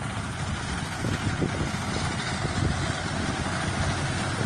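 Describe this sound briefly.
Tractor engine running steadily as a tractor-mounted reaper cuts standing wheat.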